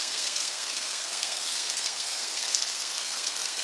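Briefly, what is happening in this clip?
Steady heavy hurricane rain pattering on a yard, shrubs and a roof.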